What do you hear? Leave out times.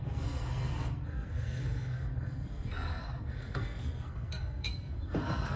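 A woman's sniffing and sharp, gasping breaths through the mouth as she reacts to the burn of very spicy ramen.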